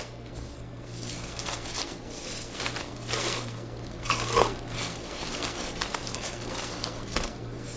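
Crinkle-cut paper shred rustling and crinkling in irregular handfuls as it is pressed and tucked into a cardboard shipping box. A steady low hum runs underneath.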